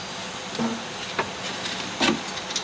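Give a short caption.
Steel wrench clinking and knocking against the car's steel suspension parts while the ball joint's locking bolt is worked loose.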